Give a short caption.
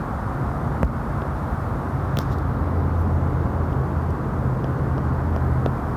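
Steady low rumble of distant traffic.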